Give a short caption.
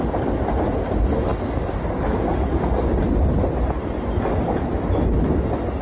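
Amtrak passenger train passing close by, its electric locomotive and cars rumbling and clattering over the rails.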